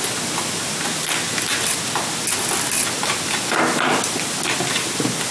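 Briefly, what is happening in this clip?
Chinchilla nibbling, faint crisp clicks and ticks of its teeth.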